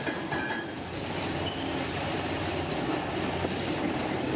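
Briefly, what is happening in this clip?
Hydraulic breaker hammer on a CAT 349E excavator pounding concrete in a fast, continuous rattle, over the excavator's diesel engine running under load.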